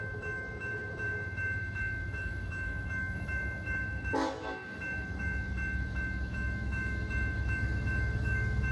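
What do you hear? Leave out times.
Railroad grade-crossing bell ringing steadily while a diesel freight train approaches.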